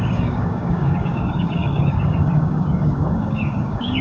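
Kawasaki Z650 parallel-twin engine with an Akrapovič exhaust idling steadily while the bike stands still. Small birds chirp a few times near the start and again near the end.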